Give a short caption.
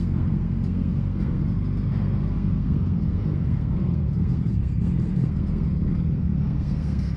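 ATV engine running steadily, close to the microphone.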